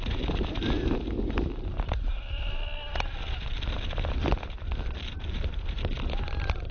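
A roller coaster train running at speed: wind buffeting the microphone in a heavy rumble, with the train knocking and rattling on the steel track. Riders give short yells and screams, a few seconds in and again near the end.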